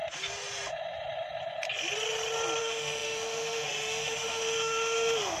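Electric drive motors of a Kobelco SK200 RC model excavator whining as it drives on its tracks: a short run well under a second long, then a longer steady run from about two seconds in that winds down in pitch as the motors stop.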